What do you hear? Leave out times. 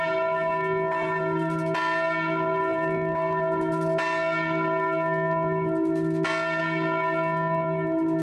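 A large bronze church bell swinging in full peal, heard up close in the bell chamber.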